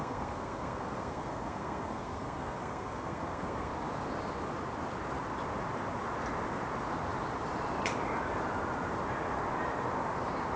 Contención Island Day 41 inner southwest - Walking to the sounds of Contención Island Day 41 Sunday February 14th
The Drive Westfield Drive Fernville Road Park Villas
Road noise
drifted in on the wind
Little moves
in the cold-gripped cul-de-sac